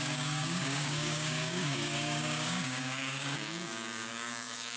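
Two sport ATVs accelerating hard off the line in a drag race. The engines rev out and shift up through the gears about once a second, then fade slightly as the quads pull away.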